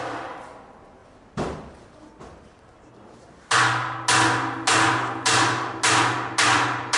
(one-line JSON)
{"title": "Sounds of unknown professions, coppersmith", "date": "2010-10-22 17:37:00", "description": "Professions only existing in the backyards of Istanbuls smallest streets, we hear, the coppersmith, thinning the metal of a giant kettle.", "latitude": "41.02", "longitude": "28.97", "altitude": "12", "timezone": "Europe/Istanbul"}